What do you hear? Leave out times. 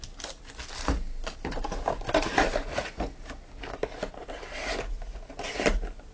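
Plastic and foil wrappers crinkling and tearing as a box of Panini Select football cards is opened and its card packs are ripped open: irregular rustling with a few sharp crackles.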